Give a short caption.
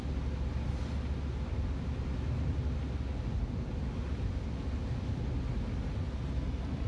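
Steady low rumble of a car driving on a wet road, heard from inside the cabin: engine and tyre noise, with a faint steady hum.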